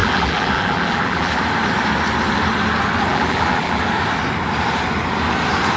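Steady road noise of a car being driven on wet pavement, heard from inside the car: an even tyre-and-engine rumble with hiss above it.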